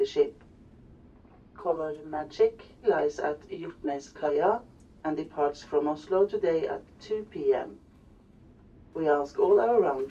Asker, Norwegen - Ferry to Oslo - announcement on board
On the ferry from Kiel to Oslo. The sound of the arrival announcement on board in german and english language.
international sound scapes - topographic field recordings and social ambiences